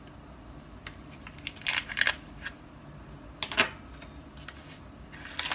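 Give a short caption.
Metal spoon clinking and scraping against a stainless steel mixing bowl as sugar is spooned into flour.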